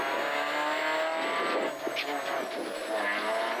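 Ford Fiesta's 1.6-litre four-cylinder rally engine, heard from inside the cabin, pulling hard with rising revs. About halfway through the revs drop as the driver lifts off for a corner.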